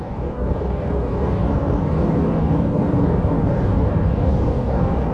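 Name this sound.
rumble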